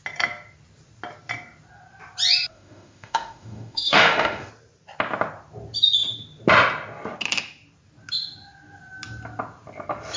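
Kitchen handling sounds as square biscuits are set down on a black plate on a cloth: a string of light clicks and knocks, the loudest about four and a half and six and a half seconds in, with brief high ringing tones.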